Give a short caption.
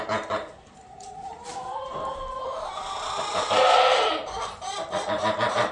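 Barnyard chickens clucking and calling.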